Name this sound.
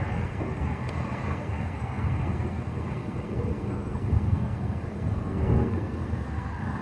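RC airplane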